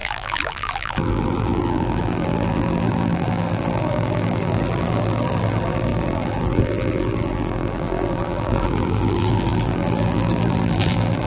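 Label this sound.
engine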